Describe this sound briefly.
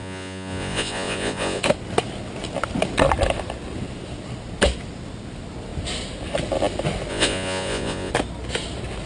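Airsoft guns firing single shots.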